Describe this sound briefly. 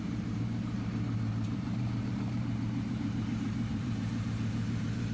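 Bugatti Veyron's quad-turbocharged W16 engine idling steadily through a custom stainless cat-back exhaust, with four short throttle blips.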